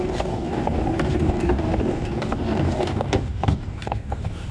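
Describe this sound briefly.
Wheels of a cooler and a cart rolling and rattling over cracked asphalt, with footsteps.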